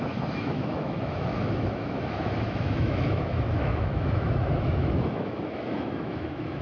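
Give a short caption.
Jet aircraft engines running at the airport.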